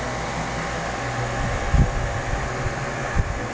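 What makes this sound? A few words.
whirring noise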